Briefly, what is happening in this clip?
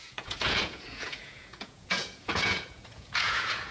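A back door and a glass-louvered (jalousie) storm door being unlatched and pushed open: a string of handle clunks and rattles.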